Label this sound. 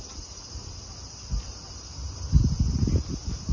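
insects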